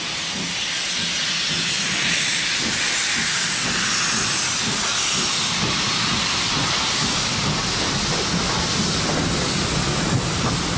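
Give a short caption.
Steam locomotive letting off a loud, sustained hiss of steam, with a low churning rumble beneath.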